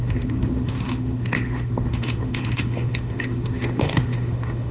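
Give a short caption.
A cat eating dry kibble from a bowl: irregular crisp crunches as it bites and chews the pellets, over a steady low hum.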